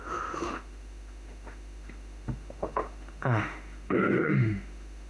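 A man drinking tea: a short slurping sip, a few light clicks as the mug is set down on the table, then a loud throaty vocal sound with falling pitch about four seconds in, like clearing his throat after the drink.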